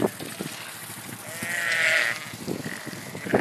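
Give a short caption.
Sheep bleating, several calls, over the low running of a Honda quad bike's engine, with irregular low thumps and rumbles throughout.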